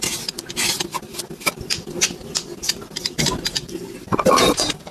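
Knife cutting vegetables on a wooden chopping board: a run of faint, crisp cuts, irregular at about three or four a second, with a louder scraping rustle near the end.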